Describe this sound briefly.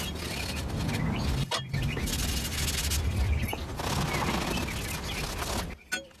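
Steel bracket parts being wiped down with a cloth: cloth rubbing along the metal, with scattered clicks and knocks as the pieces are handled and set on the steel table.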